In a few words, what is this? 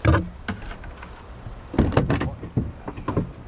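boat knocks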